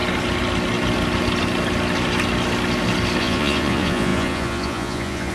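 Water gurgling and sloshing in a home aquarium as a phone is moved about under the surface by hand, over the steady low hum of the tank's filter pump. The watery sound swells at the start and eases off near the end.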